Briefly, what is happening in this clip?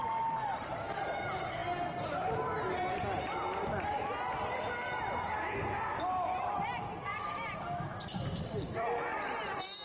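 Basketball being dribbled on a hardwood gym floor, with the voices of spectators and players going on throughout in a large, echoing hall.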